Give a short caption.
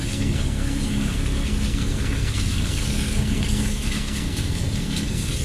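Bathroom sink faucet running, water splashing into the basin, over a low steady drone.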